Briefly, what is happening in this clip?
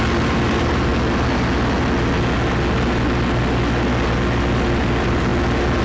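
Compact tractor's engine running steadily under load while mowing grass: a loud, constant drone with no change in pace.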